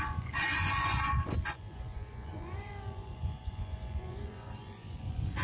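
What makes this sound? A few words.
milk squirting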